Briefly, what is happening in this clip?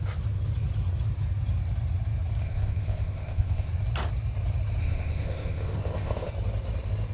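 1972 De Tomaso Pantera's 351 Cleveland V8 idling steadily, warming up after a cold start.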